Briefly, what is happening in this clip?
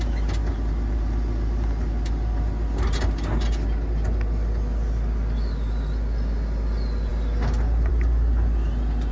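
Tata Hitachi 120 excavator's diesel engine and hydraulics running under digging load, heard from inside the cab with a heavy low rumble. Scattered knocks and scrapes come through as the bucket cuts into earth and stones.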